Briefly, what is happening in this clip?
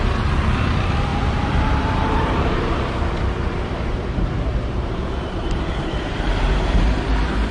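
Street traffic.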